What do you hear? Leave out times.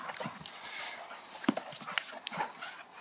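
Airedale terriers moving about and scuffling, heard as scattered small knocks, scuffs and clicks with a few short rushes of noise.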